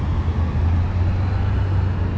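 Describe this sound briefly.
City street traffic rumbling steadily as vehicles pass.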